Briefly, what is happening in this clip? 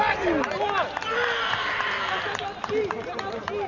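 Men shouting across an outdoor football pitch during play.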